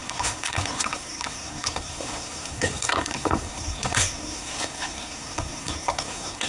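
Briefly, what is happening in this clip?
Scattered sharp plastic clicks and taps from hands handling a laptop keyboard and its ribbon cable, coming in three short bursts.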